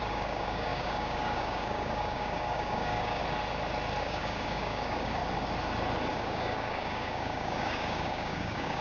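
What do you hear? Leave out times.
Airbus EC135 police helicopter's twin turboshaft engines and main rotor running on the ground, a steady whine over the rotor's rumble.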